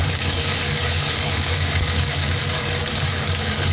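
Chopped tomato and ginger paste sizzling in hot oil in an aluminium kadai as they are sautéed, with a steady low hum underneath.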